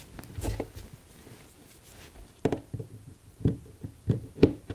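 Light clicks and taps of model railway track being pressed down and its rail joints fitted on a cork base, a few sharp ticks mostly in the second half.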